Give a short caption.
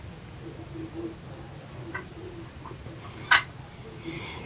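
Mostly near silence, broken by handling noise from a small 3D-printed plastic motor frame held in the hand.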